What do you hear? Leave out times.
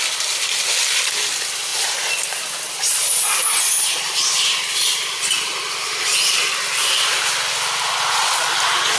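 Outdoor forest ambience: a steady high hiss with scattered rustles and snaps of leaves and branches.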